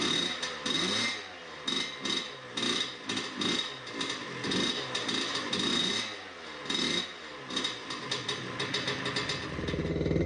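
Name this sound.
scooter engine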